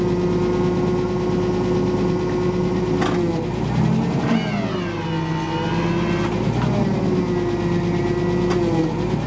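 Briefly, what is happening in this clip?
Nissan forklift's engine running, its pitch sagging and recovering again and again as the hydraulics are worked to open, close and rotate the roll clamp attachment, with a higher whine rising over it several times.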